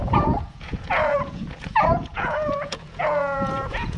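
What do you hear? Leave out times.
Rabbit hounds baying in a string of short calls.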